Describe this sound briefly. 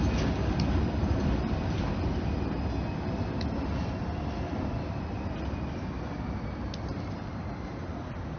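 Slow-moving freight train of hopper cars rolling on the rails, a low rumble with scattered clanks and a faint thin wheel squeal, fading as the cars move away.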